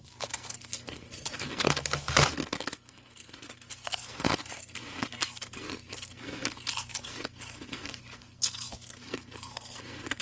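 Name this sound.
ice chewing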